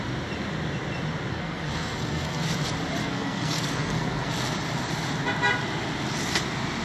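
Steady background noise, with a brief faint toot about five and a half seconds in and a couple of light clicks.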